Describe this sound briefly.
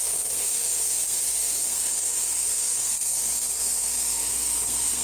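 Celery, onion and bell pepper sizzling in a hot roux as pan juices are poured in, with a steady hiss while a spatula stirs the vegetables.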